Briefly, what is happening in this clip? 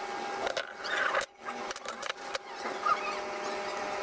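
Scattered clicks and knocks of hands handling parts on a workbench, over a faint steady whine.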